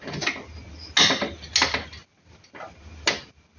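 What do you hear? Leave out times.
Scattered, irregular plastic clicks and taps from hands working a PV cable into a solar panel's plastic junction box.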